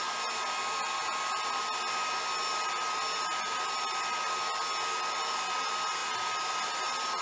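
Hair dryer blowing steadily on a gentle setting, a constant rush of air with a steady whine, warming the edge of a tablet screen to loosen its adhesive before prising it off.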